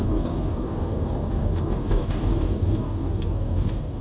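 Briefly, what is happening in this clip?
Low road and tyre rumble heard inside an electric car's cabin, with no engine note.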